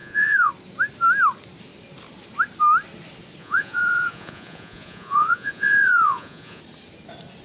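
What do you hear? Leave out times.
A series of clear whistles.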